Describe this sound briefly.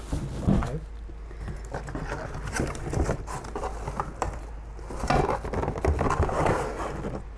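Calphalon nonstick pots, pans and lids being unpacked and handled.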